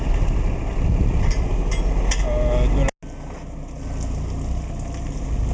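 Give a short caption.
Engine of the vehicle towing a boat on a hydraulic boat trailer, running steadily, with scattered clicks and rattles.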